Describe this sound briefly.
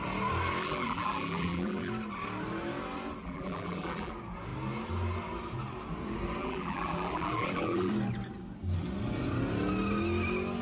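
Lowered Chevrolet pickup doing donuts.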